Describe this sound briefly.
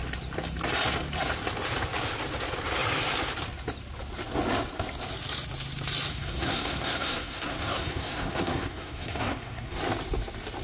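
A small child's hand scratching and scraping in dry dirt and twigs: soft, irregular rustling.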